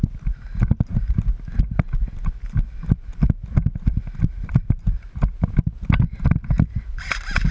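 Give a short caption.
Running footsteps crashing through dry leaf litter and brush, a fast run of heavy thuds and snapping twigs.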